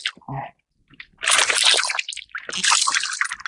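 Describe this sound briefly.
A hooked northern pike thrashing at the surface beside the boat, splashing the water in repeated irregular bursts.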